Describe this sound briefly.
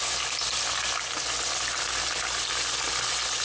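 Lamb chops sizzling in hot oil as they are seared.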